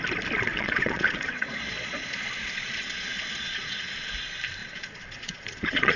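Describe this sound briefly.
Scuba regulator breathing underwater.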